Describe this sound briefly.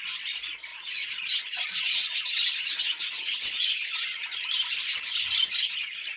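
Budgerigars chattering.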